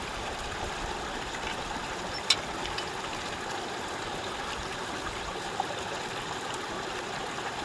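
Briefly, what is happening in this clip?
Small stream running and trickling over rocks, a steady rushing of water.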